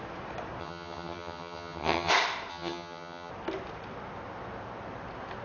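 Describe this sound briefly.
Plastic battery cover pressed shut on the underside of a Liectroux Q5 robot vacuum.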